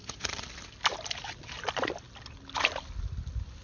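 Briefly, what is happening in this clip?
Wet splashing and sloshing as a caught fish is handled and pushed into a mesh net bag lying in shallow water.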